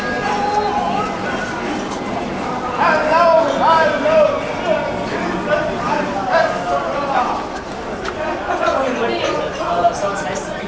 Tallinn, Estonia - EU Capital Of Culture 2011